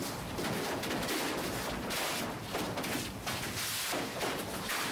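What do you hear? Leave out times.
Continuous close-up clatter of hands handling and fitting the plastic and metal parts of a Xerox Phaser 6000 laser printer: dense irregular clicks and knocks, with bumping right at the microphone.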